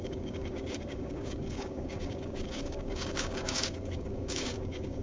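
Soft, irregular rubbing and rustling as a hand rubs crushed ginger and garlic over a whole tilapia lying on aluminium foil, the foil crinkling faintly now and then. A steady low hum runs underneath.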